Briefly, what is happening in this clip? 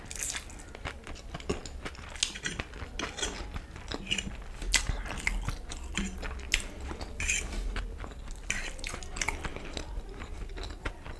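Close-miked mouth sounds of someone chewing a mouthful of fried masala Maggi instant noodles: a dense, irregular run of short wet clicks and smacks.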